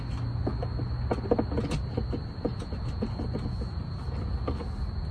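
Scattered small clicks and light knocks of car front-end parts being handled and fitted by hand, over a steady low hum.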